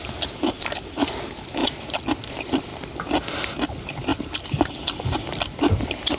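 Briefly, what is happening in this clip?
Several people chewing and slurping mouthfuls of egg fried rice loudly, with lip smacks and short clicks of chopsticks and wooden spoons scraping and tapping on a wide pan.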